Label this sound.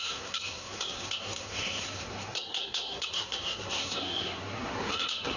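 wok and spatula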